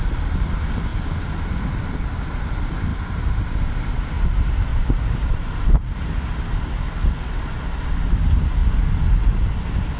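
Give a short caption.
A car driving along a road, heard from inside: steady engine and road rumble with wind buffeting the microphone.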